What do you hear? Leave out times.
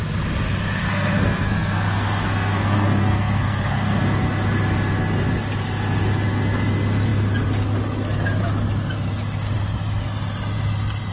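White 4-270 tractor's diesel engine running steadily under load as it pulls a strip-till bar through the field, a constant low engine drone with rattling field noise.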